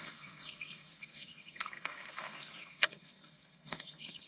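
Outdoor lakeside ambience: a steady high-pitched insect trill with birds chirping over it, and a few sharp clicks and knocks, the loudest about three seconds in, from the anglers' rods and reels in the boat.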